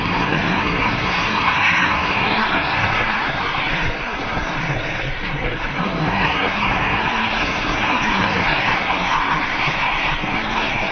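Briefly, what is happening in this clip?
Twin turbofan engines of an Airbus A320-family airliner running at taxi idle, a steady jet whine and rush.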